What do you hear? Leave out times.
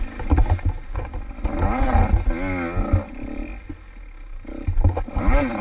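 Small-bore two-stroke dirt bike engine revving up and down as it is ridden hard along a woods trail, heard from a helmet-mounted camera, with frequent low thumps and knocks.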